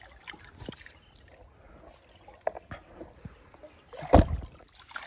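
Muddy pond water sloshing and splashing while a net is handled in it, with small clicks and rustles. There is one loud thump about four seconds in.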